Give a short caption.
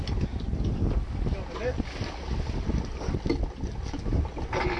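Outboard motor running on a fishing boat, its low hum steady under wind noise on the microphone and water noise.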